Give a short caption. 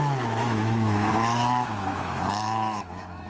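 Renault Twingo R2 Evo rally car's 1.6-litre four-cylinder engine at high revs, its pitch climbing through the gears and dropping on the lift and downshifts, again and again.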